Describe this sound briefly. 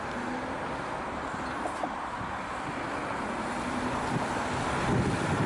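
DAF CF tractor unit hauling a curtainsider semi-trailer drives past.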